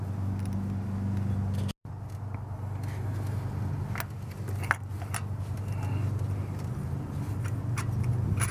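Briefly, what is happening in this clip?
Scattered metal clicks and clinks of a swivel spark-plug socket and wrench as a new spark plug is seated in the socket and tightened into the cylinder head. A steady low hum runs underneath and breaks off abruptly at several points.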